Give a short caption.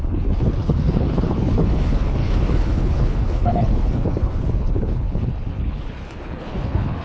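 Wind buffeting the camera's microphone in flight.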